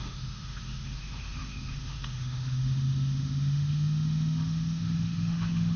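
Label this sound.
motor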